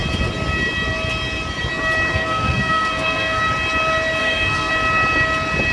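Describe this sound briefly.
Steady high whine of a parked Airbus A320's auxiliary power unit, several constant tones held over a low rumble.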